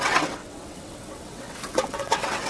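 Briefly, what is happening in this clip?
Steady background hiss with a few scattered short clicks and knocks.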